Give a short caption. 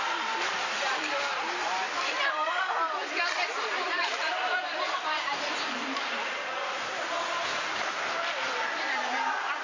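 Indistinct, overlapping chatter of spectators in an ice rink, at a steady level.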